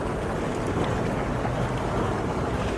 metal tube, sewage water inflow
(SD702, AT BP4025)